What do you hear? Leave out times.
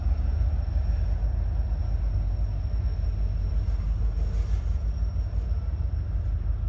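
A train rolling past with a loud, steady low rumble and a thin, high, steady squeal from its wheels on the rails.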